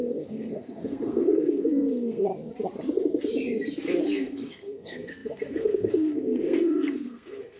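Domestic pigeons cooing, several low coos overlapping almost without pause, with scattered light clicks and a few high chirps about three and a half seconds in.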